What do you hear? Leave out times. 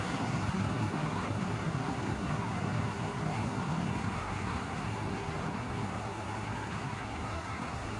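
Cummins 5.9-litre diesel engine of a Ford F800 truck running steadily while it drives the hydraulics of the aerial bucket boom.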